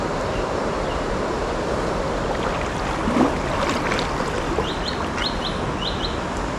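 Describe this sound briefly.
Steady rush of flowing river water.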